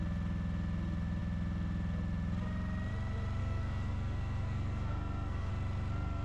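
Mini excavator's engine running steadily with a thin hydraulic whine over it. The whine steps up in pitch about two and a half seconds in and the engine note shifts with it, as the hydraulics take up load; near the end the whine slides down.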